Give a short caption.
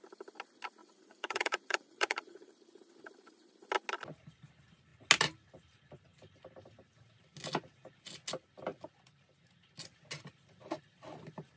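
Irregular small knocks, clicks and scrapes of a metal casting flask and hand tools being handled and set down on a stone worktop.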